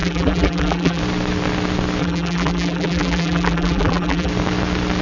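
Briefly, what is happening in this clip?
Steady hiss with scattered crackles and clicks over a low, constant electrical hum: the bare noise floor of an old film transfer with no soundtrack.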